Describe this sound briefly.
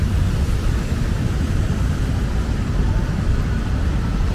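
City street traffic: a steady low rumble of passing cars with a constant hiss over it.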